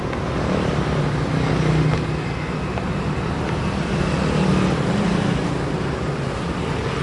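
Steady background hum of road traffic: a low engine drone under an even hiss.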